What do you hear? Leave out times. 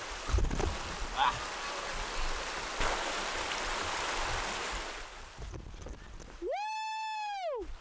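Steady rush of glacial meltwater, with gusts of wind thumping on the microphone.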